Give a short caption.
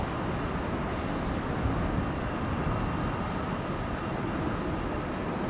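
Jet engines of a Boeing 737 climbing away after takeoff: a steady, even rumble.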